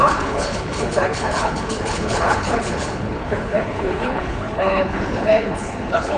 Flughafen Tegel, Berlin Tegel Airport (TXL), Terminal C - dot matrix
a group of airport staff talking at the gate entrance. a needle printer buzzing and spewing out long band of paper.
Berlin, Germany, 3 April, 09:22